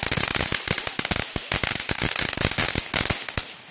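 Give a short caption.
Firehawk Go Bananas 200-gram firework fountain firing, with a steady hiss of spraying sparks under dense, rapid crackling.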